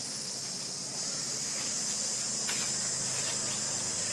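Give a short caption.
Steady high-pitched chorus of insects, with a few faint ticks and rustles.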